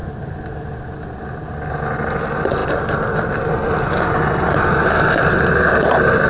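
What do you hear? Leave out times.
WLToys V262 quadcopter's motors and propellers heard from a camera strapped to the frame.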